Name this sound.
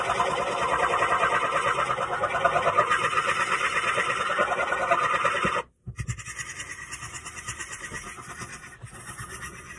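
fork and scraper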